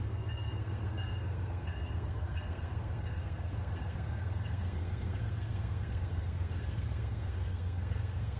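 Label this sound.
freight train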